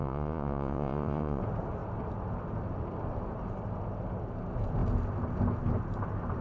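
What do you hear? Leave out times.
Supercharged V8 of a Cadillac CTS-V coupe running at highway cruise with steady tyre and road noise, heard from inside the cabin; the engine note swells and eases a few times.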